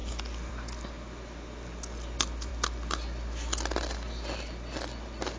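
Takis rolled tortilla chips being bitten and chewed close to the microphone: a few sharp, crisp crunches, the loudest about two and a half seconds in, over a steady low hum.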